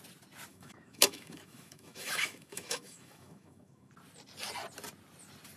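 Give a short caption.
A pen scratching along the edge of a steel ruler across wooden boards as layout lines are marked, in several short scratchy strokes.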